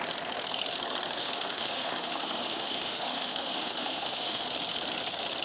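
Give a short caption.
Horse-drawn sickle-bar mowing machine running steadily, its cutter bar clattering as it cuts through thick, overgrown hay.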